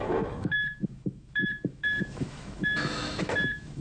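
Hospital patient monitor giving short, high, unevenly spaced beeps over a fast, thudding heartbeat. A brief hiss of noise comes about three seconds in.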